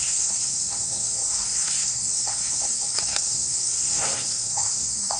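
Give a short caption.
Steady high-pitched drone of an insect chorus.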